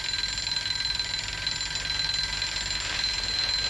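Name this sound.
alarm clock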